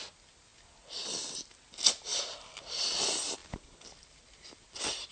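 A person slurping spicy instant noodles off a fork and chewing: two hissing slurps, about a second and two and a half seconds in, with a few short mouth and fork clicks between.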